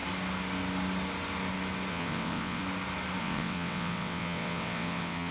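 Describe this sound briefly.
An antique Custom-brand pulling tractor's engine running hard under load as it drags a weight-transfer sled. Its pitch holds steady.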